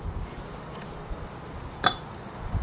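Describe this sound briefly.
Metal parts of a cast-iron hand grain mill clinking as a bolt is fitted and the mill is handled.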